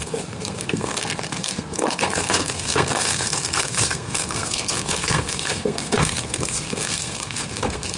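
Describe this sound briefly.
Plastic shrink wrap being torn and crumpled off a DVD box set.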